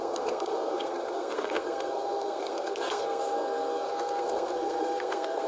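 A steady machine hum with a faint hiss, broken by a few light clicks and taps.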